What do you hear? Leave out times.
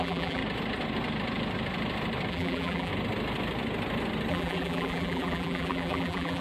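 Komatsu bulldozer's diesel engine idling steadily.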